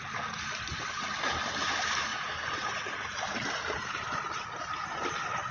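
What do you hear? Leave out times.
Water buffaloes wading through shallow river water, with a steady sloshing and splashing from their legs and bodies and a few separate splashes. A faint steady high hum sits underneath.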